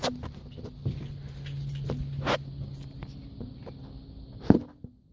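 Movement and handling noise: scattered clicks and scuffs, a low steady hum that fades out about three seconds in, and one sharp knock near the end.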